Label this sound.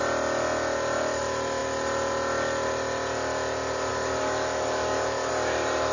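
machine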